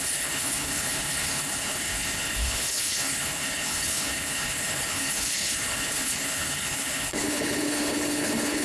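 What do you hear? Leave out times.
Wood lathe turning a small spindle, played sped up, giving a thin whir with brief hissy bursts as the tool cuts.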